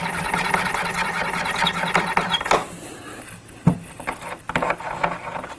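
Forster Original Case Trimmer with its 3-in-1 cutter, hand-cranked against a brass rifle case mouth: a steady rasp of the blades trimming and chamfering the brass for the first two to three seconds, ending in a sharp click. A few light clicks and taps follow as the trimmer is handled.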